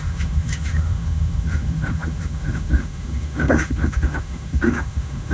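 Pen writing on planner paper, very faint: a series of short, soft scratching strokes as a word is written by hand.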